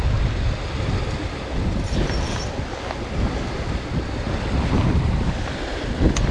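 Wind buffeting the microphone in uneven gusts over a steady rush of river water, with one sharp click near the end.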